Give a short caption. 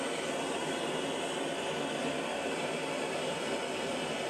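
Hose-fed gas blowtorch burning steadily, its flame played on bronze fusible plugs to heat them for tinning the threads with solder.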